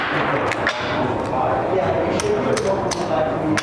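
Casino chips clicking as they are counted out and set down in stacks on a felt blackjack table: a handful of sharp, separate clicks.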